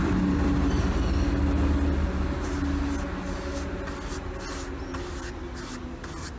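Paintbrush bristles scratching across rough, charred pine board as stain is brushed on, in several short strokes over the second half. Under them a low steady hum that fades away.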